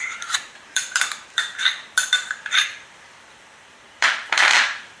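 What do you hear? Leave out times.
Metal spoon clinking against dishes.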